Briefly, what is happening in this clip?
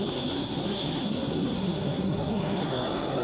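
A Primus gas canister stove burning steadily under a pot, a continuous rushing hiss.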